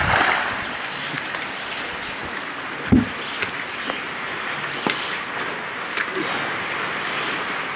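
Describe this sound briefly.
Shelled corn handled and poured from a sack into a wooden pig trough.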